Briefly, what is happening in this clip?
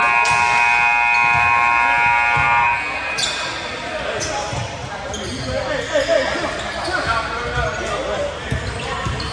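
Basketball game in a gym: the ball dribbling and bouncing on the hardwood floor, sneakers squeaking and players calling out, echoing in the large hall.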